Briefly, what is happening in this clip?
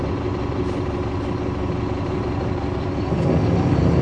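Caterpillar C13 diesel engine of a NABI transit bus, heard from on board, idling steadily.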